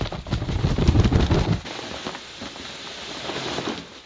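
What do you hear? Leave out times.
Paper feed sacks crinkling and tearing as they are handled and emptied, with dry feed pouring into a plastic barrel.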